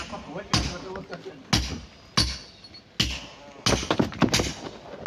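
Steel hand hammer striking stone, sharp ringing strikes roughly once or twice a second, with a quick run of lighter blows about three and a half seconds in.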